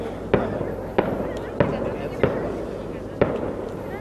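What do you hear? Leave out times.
Distant fireworks shells bursting.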